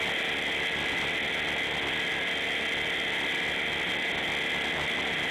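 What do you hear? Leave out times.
Align T-Rex 500 electric RC helicopter's motor, gears and rotor running steadily in flight, a loud high whine heard from the camera on board.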